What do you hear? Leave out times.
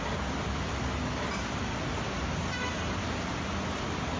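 Steady low rumble of sintering-plant machinery running.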